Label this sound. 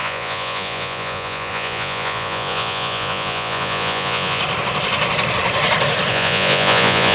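steam locomotive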